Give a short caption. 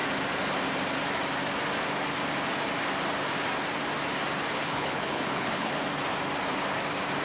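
Cashew-processing factory machinery running: a loud, steady rushing noise with a faint low hum underneath.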